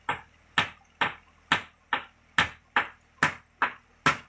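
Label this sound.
hammer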